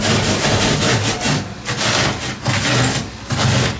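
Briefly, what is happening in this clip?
Hand blade carving styrofoam.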